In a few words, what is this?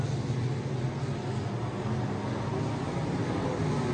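race car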